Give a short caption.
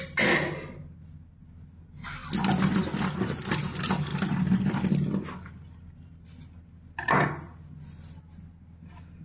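Kitchen prep sounds.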